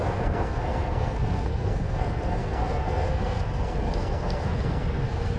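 Steady wind rushing over the microphone of a camera on a cyclocross bike, mixed with the low rumble of the bike's tyres rolling on wet pavement.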